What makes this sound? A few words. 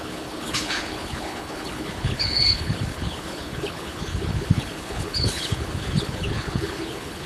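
sparrow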